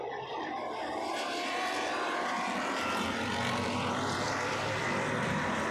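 Race cars at speed on the circuit, their engines getting louder from about half a second in as they come by.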